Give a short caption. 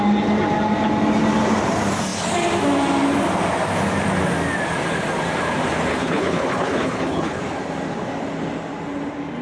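Trains running through the station: a Thameslink Class 319 electric unit with whining motor tones, and a Class 222 Meridian diesel unit on the fast lines.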